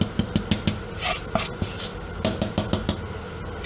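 Silicone spatula knocking and scraping a wooden bowl as dry almond-flour mix is emptied into a bread machine's metal pan: a quick series of light knocks in the first second, then more knocks about two and a half seconds in.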